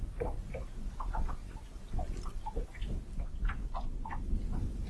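Fishing reel being cranked: irregular light clicks and ticks over a steady low rumble.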